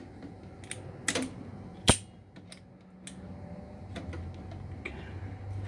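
Scattered sharp metallic clicks and taps of locking pliers working on the centrifugal starter switch of a Myers 2C200 pump motor, the loudest a single sharp click near the middle.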